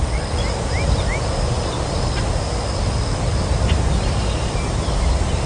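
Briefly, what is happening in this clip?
Outdoor nature ambience: many short bird chirps and calls over a steady low wind rumble, with a thin, steady high-pitched tone above them.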